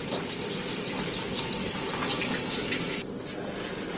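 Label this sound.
water tap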